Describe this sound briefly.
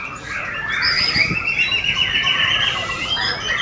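White-rumped shamas singing, a dense run of loud, varied whistles and rapid trills with several birds overlapping.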